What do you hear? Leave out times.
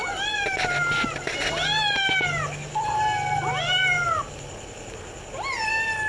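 Young kittens meowing: many short, high-pitched mews that rise and fall, coming in quick runs of several calls with short pauses between, some of them overlapping.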